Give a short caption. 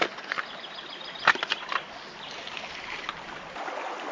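Shallow stream running steadily over stones.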